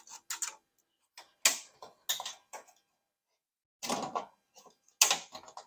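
Hook awl scraping and clicking against the rear-window trim molding and glass while probing for a molding clip, in short irregular bursts.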